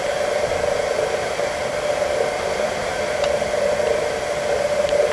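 Steady background noise: an even hiss with a constant hum, and a few faint ticks.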